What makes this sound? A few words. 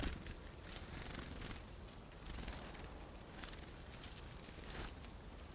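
great tit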